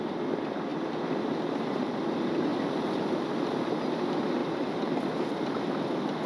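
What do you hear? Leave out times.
Heavy wrecker's engine and hydraulic winch running steadily while the winch cable pulls on a snow-buried pickup.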